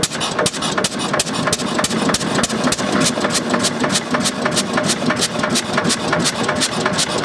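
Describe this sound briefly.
Fairbanks-Morse Model Z 6 hp single-cylinder stationary engine, just started from cold, running steadily with a rapid, even train of sharp exhaust beats.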